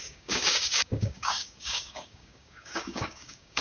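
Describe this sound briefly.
Irregular rustles, light knocks and scrapes of workbench handling: a guitar body and a mixing board being set down on a paper-covered bench.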